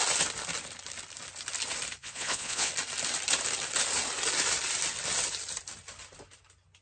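Crinkling and rustling of packaging and fabric as a folded T-shirt is pulled out and unfolded, dying away about six seconds in.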